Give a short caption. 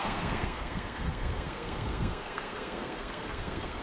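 Small creek water running steadily over rocks.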